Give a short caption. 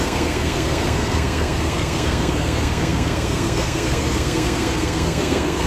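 Steady drone of heavy track-laying machinery running in a railway tunnel: a low engine hum under a constant wash of mechanical noise.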